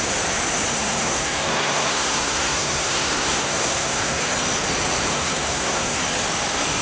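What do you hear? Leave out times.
Homemade band sawmill running, its blade sawing steadily through a spruce log as the saw head moves along it.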